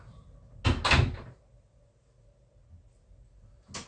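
Two heavy knocks in quick succession about a second in, then a single sharp click near the end.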